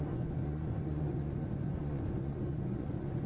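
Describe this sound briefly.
Boeing 787-9's Rolls-Royce Trent 1000 engines running at climb power, heard inside the cabin beside the engine: a steady deep hum with a thin whine on top.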